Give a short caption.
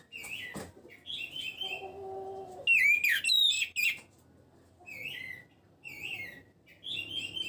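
Orange-headed thrush (anis merah) singing.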